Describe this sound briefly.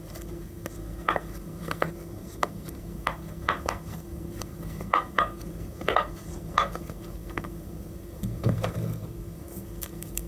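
Silicone pop-it fidget toy's bubbles being pressed through.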